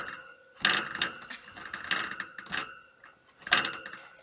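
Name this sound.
cat toy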